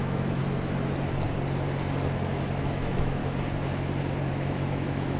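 A steady low machine hum, with a couple of faint clicks.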